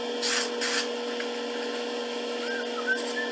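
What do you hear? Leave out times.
100-grit sandpaper held by hand against a walnut spindle spinning on a wood lathe: a rubbing hiss that comes and goes with the strokes, over the steady hum of the lathe's motor.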